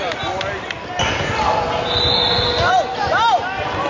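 Basketball game sounds in a large gym: the ball bouncing a few times early on, a hubbub of players' and spectators' voices, and several short sneaker squeaks on the court about three seconds in.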